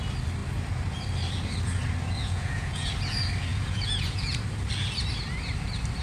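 Birds chirping, with many short rising and falling calls from about half a second in, over a steady low rumble.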